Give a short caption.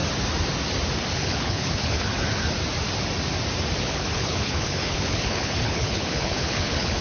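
Steady rush of flowing water, an even unbroken hiss.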